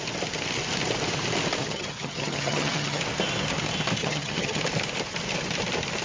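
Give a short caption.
Heavy rain mixed with hail pelting down on a road and a car, a dense, steady hiss and patter.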